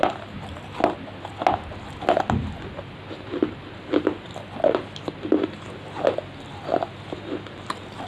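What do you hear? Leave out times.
Close-miked eating.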